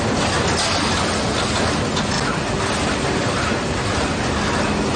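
Müller Martini Ventura MC book sewing machine running steadily, with a brief louder clack about a second in.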